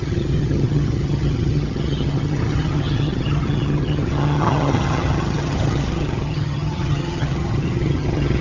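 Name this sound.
ambience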